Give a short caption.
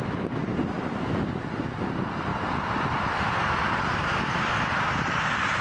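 Boeing 787-9 airliner's jet engines rumbling through the landing rollout as the aircraft slows on the runway, the noise swelling and easing a few times.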